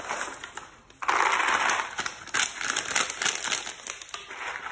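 Crinkling and rustling of thin white packing wrap as it is handled and crumpled, growing louder about a second in.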